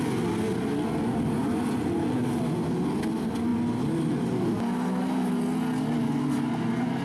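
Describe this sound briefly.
Engines of a field of autocross cars racing on a dirt track.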